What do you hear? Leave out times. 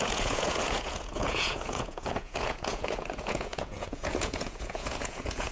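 Brown paper bag crinkling and rustling irregularly as it is handled and its top folded shut.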